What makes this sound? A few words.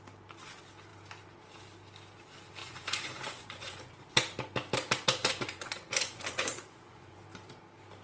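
hand mixer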